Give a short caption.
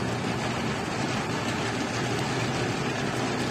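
Steady, even din of street traffic.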